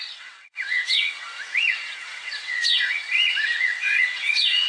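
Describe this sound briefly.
Birdsong ambience: many small birds chirping and twittering in quick high calls.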